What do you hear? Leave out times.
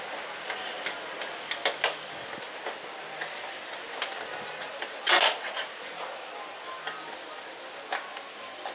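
Aluminium window-frame profiles and hand tools clinking and tapping at irregular intervals as a glass pane is fitted into the frame, with a few louder knocks among lighter ticks.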